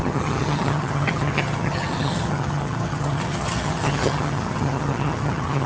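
Mallard ducks quacking in a group, a steady low chatter.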